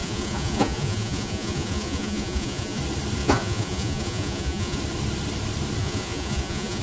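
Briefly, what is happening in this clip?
Meat strips, onion and garlic sizzling steadily in hot oil in a nonstick frying pan.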